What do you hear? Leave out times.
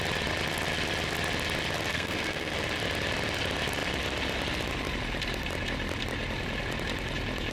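Motorcycle engine heard from a bike-mounted camera with wind noise, revving up in pitch as it accelerates a couple of times.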